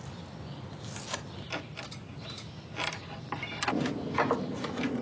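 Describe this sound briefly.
A chisel pares a thin maple shim flush with a wooden tabletop. It starts quiet with a few small clicks.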